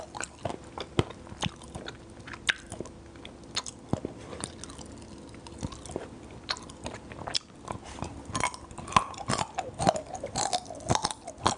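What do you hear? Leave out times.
Close-miked chewing of popping-candy chocolate: a dense run of small crackles, crunches and mouth sounds.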